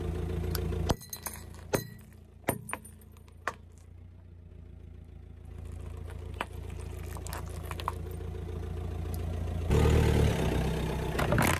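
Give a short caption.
A car's tyre rolls slowly over household objects on asphalt: white saucers, a brown plastic basket and a blue plastic item. Each one breaks with a cluster of sharp cracks and snaps. Under the crushes runs the steady low hum of the idling car engine, its level jumping at several cuts.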